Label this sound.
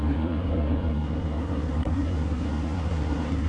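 excavator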